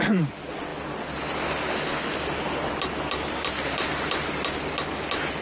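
A short vocal sound falling in pitch, then a steady hiss. From about two and a half seconds in, the looper app's metronome clicks evenly, about three times a second, counting in before a loop is recorded.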